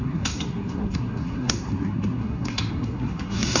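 Boiled crawfish being peeled and eaten close to the microphone: scattered sharp clicks and cracks of the shells, then a longer hissing slurp just before the end as a crawfish is sucked.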